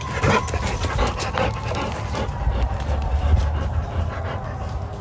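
A dog panting with its mouth open, about two or three breaths a second.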